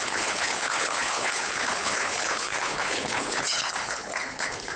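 A roomful of guests applauding: many hands clapping in a dense patter that thins out about four and a half seconds in.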